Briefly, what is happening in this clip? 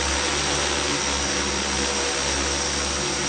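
Large agricultural crop-spraying drone flying and spraying overhead.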